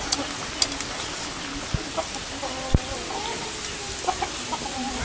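Chickens clucking faintly, in short pitched calls, with one sharp knock about three seconds in.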